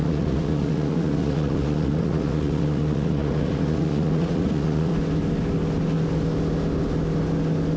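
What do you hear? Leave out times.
Boat's outboard motor running at a steady speed, an unchanging engine tone over wind and water noise.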